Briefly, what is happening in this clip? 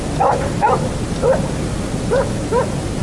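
A dog barking in short, repeated yaps, about eight in all, over a steady background hiss.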